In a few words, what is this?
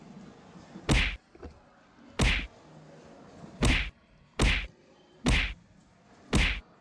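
impacts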